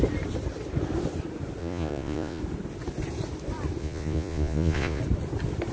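Wind rumbling on a handheld phone's microphone while walking outdoors, with faint voices of passers-by and a brief knock about five seconds in.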